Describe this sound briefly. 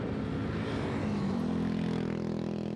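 Rushing noise from riding a bicycle along a road with motor traffic passing.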